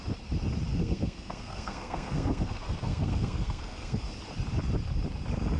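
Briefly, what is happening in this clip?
Wind buffeting a helmet-mounted camera's microphone on a fast mountain-bike descent, mixed with the rumble of the tyres rolling over a dirt trail. The noise swells and eases unevenly.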